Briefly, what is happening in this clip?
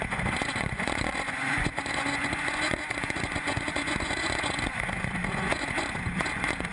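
1/8-scale Intech BR-5 nitro buggy's small glow engine running at high revs, heard from a camera mounted on the car.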